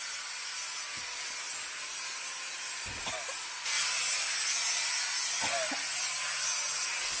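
Steady hiss of workshop background noise that steps up louder about halfway through, with a few faint knocks.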